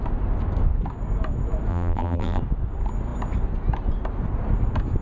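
One-wall handball rally: a string of sharp slaps as the small rubber ball is struck by hand and smacks off the wall, mixed with players' footsteps on the asphalt court, over a steady low rumble.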